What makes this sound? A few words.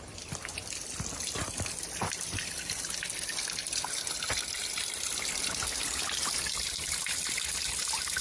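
spring water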